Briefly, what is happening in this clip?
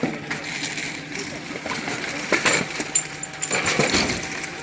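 Scattered clinks, knocks and clatter of junk and belongings being picked up, shovelled and thrown toward a garbage truck, over a steady hum.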